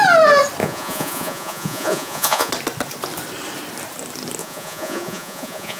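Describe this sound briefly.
Four-week-old Giant Schnauzer puppies at play.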